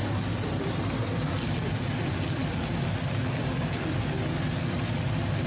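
Sirloin steak sizzling steadily in foaming butter with garlic cloves in a frying pan while the butter is spooned over it.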